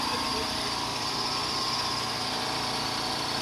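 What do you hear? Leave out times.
Engine-driven grain mill (molino) running with a steady drone while grinding roasted chiles, tomatoes and seeds into tamale recado.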